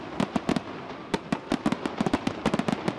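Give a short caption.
Aerial fireworks display.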